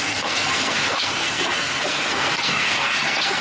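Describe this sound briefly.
Sri Lanka Railways Class B2b steam locomotive moving slowly through a rail yard.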